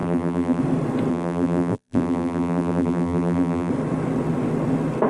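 A steady low mechanical hum that cuts out completely for a moment about two seconds in, with a sharp click near the end.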